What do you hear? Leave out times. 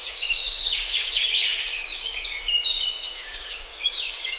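Dense, continuous high-pitched bird chirping and peeping, many short calls overlapping without a break.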